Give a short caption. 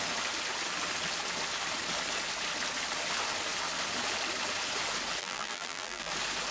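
Thin streams of fountain water trickling and splashing down over rocks: a steady, even rush of falling water.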